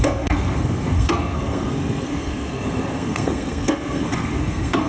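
Automatic box packing machine line running with a steady mechanical hum, broken by five sharp metallic clacks at uneven intervals, several of them ringing briefly.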